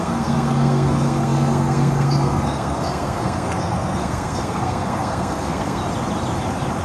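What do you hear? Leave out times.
Outdoor background noise with faint, short, high chirps scattered throughout.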